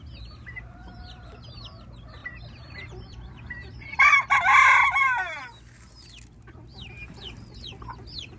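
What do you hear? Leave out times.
Flock of Savala gamefowl chickens clucking.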